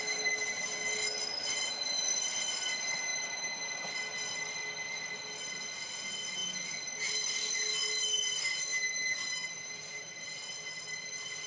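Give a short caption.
Hitachi-built Class 810 bi-mode train rolling slowly along curved track.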